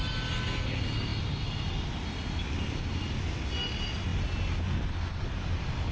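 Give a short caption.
Heavy, congested road traffic on wet roads: a steady rumble of engines and tyres, with car, bus and truck horns honking again and again.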